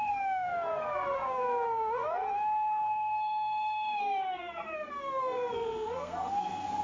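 Emergency siren of a Japanese 'Doctor Car' emergency vehicle wailing. It slides slowly down in pitch for about two seconds, then sweeps quickly back up and holds the high tone. This happens twice.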